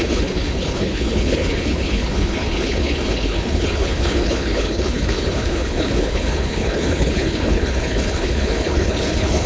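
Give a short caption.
Freight train cars rolling past, a steady low rumble with the wheels clicking over rail joints.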